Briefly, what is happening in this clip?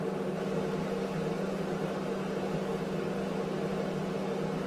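Steady hum of a bathroom exhaust fan, a low drone with a fainter higher tone above it and an even airy hiss.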